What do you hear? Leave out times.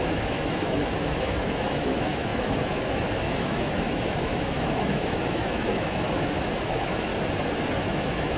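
Water spilling over a small concrete weir into a stone-walled channel: a steady, even rush of falling water.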